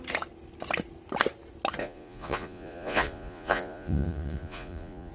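A run of sharp clicking knocks, about two a second, over a faint steady hum.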